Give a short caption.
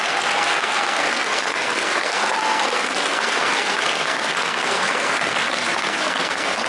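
Audience applauding steadily.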